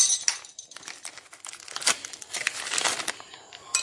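Clear plastic packaging crinkling and rustling as a wrapped metal part is handled and unwrapped, in irregular bursts: loudest right at the start and again about two to three seconds in.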